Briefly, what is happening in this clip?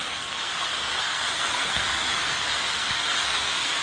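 Steady wash of surf on the beach.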